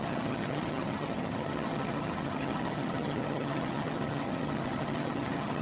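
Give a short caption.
Bell 206 JetRanger helicopter's turbine engine and rotors running in flight, heard from inside the cabin with the doors off.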